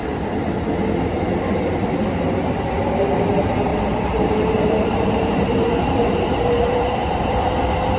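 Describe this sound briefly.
Keikyu 1500 series field-chopper electric train heard from inside the passenger car as it accelerates.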